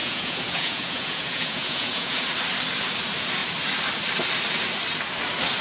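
Steady high hiss of water spraying from a garden hose.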